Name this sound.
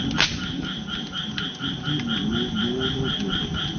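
campfire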